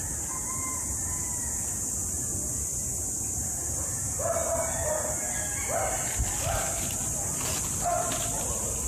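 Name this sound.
rooster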